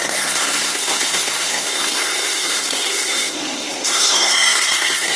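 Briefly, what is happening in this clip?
Bandsaw running steadily while its blade cuts the curved edges of a carved hardwood chair back.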